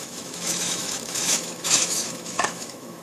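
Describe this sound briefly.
Plastic bag crinkling and rustling as it is handled, in several uneven bursts.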